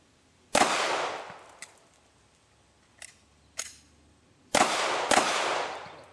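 Three pistol shots: a single shot, then a few lighter clicks of a magazine change, then two quick shots about half a second apart. Each shot rings out for about a second.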